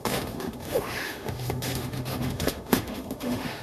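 Rear seat back of a 1985 Mercedes-Benz 300CD being worked loose and slid out by hand: rustling upholstery and a few light knocks and clicks of the seat frame and trim.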